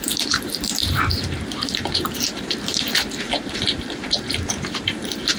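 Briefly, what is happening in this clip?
Close-miked chewing of chicken liver and gizzard curry.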